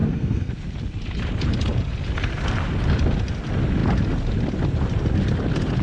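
Wind buffeting a helmet-mounted camera's microphone during a fast mountain-bike descent, with the tyres crunching over loose gravel and the bike rattling in scattered clicks.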